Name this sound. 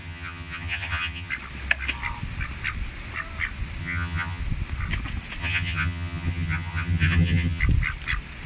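duck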